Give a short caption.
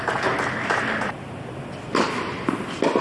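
Tennis rally on an indoor hard court.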